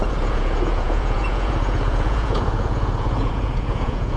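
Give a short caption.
Yamaha FZ motorcycle being ridden slowly through mud, its single-cylinder engine running steadily with road and wind noise on the microphone.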